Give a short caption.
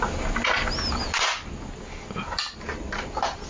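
Sharp clicks from a 1:24 Welly BMW 335i diecast model car as its opening front doors and bonnet are snapped shut by hand and the model is handled: about five clicks.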